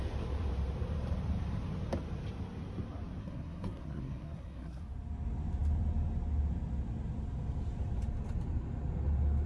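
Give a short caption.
Low rumble of a road vehicle on the move.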